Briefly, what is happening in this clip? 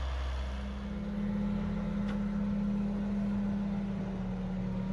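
SAME Laser 150 tractor's diesel engine running steadily.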